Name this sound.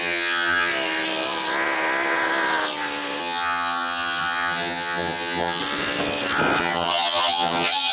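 chainsaw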